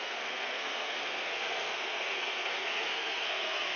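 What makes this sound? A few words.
crowd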